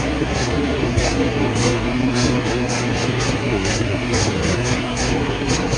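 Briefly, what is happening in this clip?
Electrostatic powder-coating gun spraying powder.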